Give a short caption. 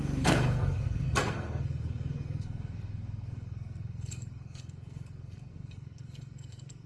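Metal clicks and knocks from a homemade C-clamp, its frame cut from an old chain sprocket, as it is loosened and handled against a steel bar and steel tabletop.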